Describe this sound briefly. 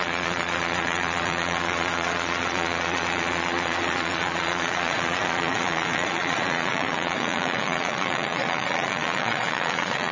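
Tractor engine running steadily, driving a PTO chaff cutter, with the cutter's whirring noise.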